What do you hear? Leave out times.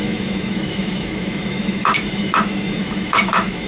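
Steady low room hum.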